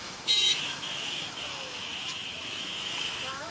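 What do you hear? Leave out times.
Busy street traffic with crowd chatter.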